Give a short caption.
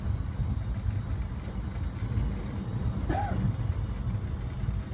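Interior of an Alstom X'Trapolis electric multiple unit running at speed, close to 100 km/h: a steady low rumble of wheels and running gear through the carriage.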